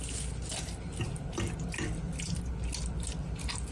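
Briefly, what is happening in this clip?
Cooked salmon being shredded on a plate: soft, wet flaking sounds with a few sharp clicks.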